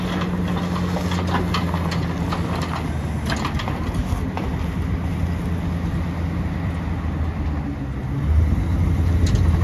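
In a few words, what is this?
truck engine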